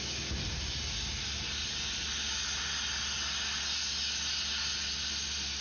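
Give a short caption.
Machinery running steadily inside the sludge tank during robotic cleaning: a loud continuous hiss over a low hum.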